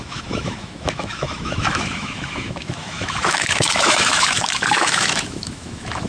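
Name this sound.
fish splashing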